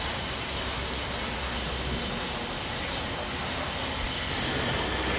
EC-1 od strony ul. Kilinskiego, Lodz
EC1 Lodz, autor: Aleksandra Chciuk